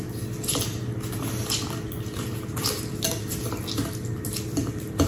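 A lemon squeezed by hand over a bowl of sauce: faint drips and small scattered clicks, with one sharper knock about four and a half seconds in, over a steady low hum.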